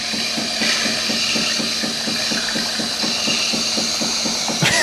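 Jura fully automatic coffee machine frothing soy milk for a latte macchiato: a steady steam hiss as milk is drawn through the milk tube into the glass, over a fast, even pulsing of the machine's pump. A brief sharper sound cuts through near the end.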